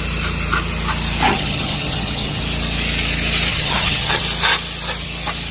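Pressure washer spraying: a high-pressure water jet hissing steadily as it strikes grass and concrete, over a steady low hum.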